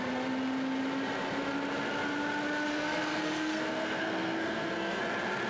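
ČD class 460 electric multiple unit running at speed, heard from inside the carriage: the traction motors' whine climbs steadily in pitch as the unit accelerates, over loud, steady rolling noise from the wheels and track.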